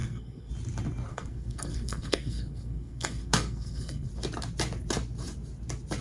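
A deck of cards being shuffled by hand: faint, irregular flicks and rustles, several a second, with one louder snap near the middle.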